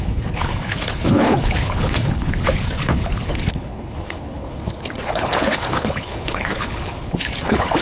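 Kayak paddle strokes splashing in river water, three louder ones a few seconds apart, with small drips and water slapping the plastic kayak hull over a steady low rumble.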